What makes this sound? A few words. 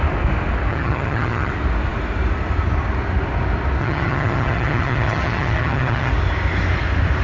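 jet airliner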